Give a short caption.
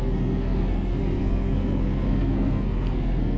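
Iveco bus's diesel engine running steadily under load on a steep downhill, with low rumble from the tyres on a gravel road, heard from inside the cab.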